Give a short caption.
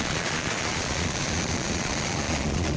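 Rough Gulf surf breaking and washing up the beach in a steady rush, with wind buffeting the microphone.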